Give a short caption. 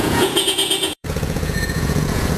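Busy street traffic: motorcycle engines running, several horn toots and people's voices.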